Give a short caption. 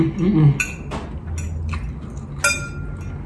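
Metal fork clinking and scraping against a ceramic bowl as pasta is eaten, in scattered sharp clicks, with chewing.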